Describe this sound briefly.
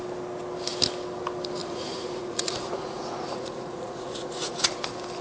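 A hand stripping tool clicking and scraping as it cuts and peels the plastic sheathing off Romex electrical cable.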